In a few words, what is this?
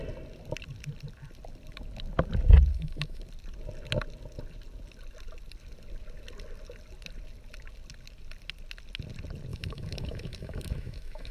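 scuba bubbles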